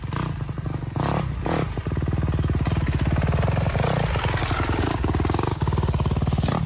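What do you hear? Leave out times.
A dirt bike's engine running and revving up and down as throttle changes.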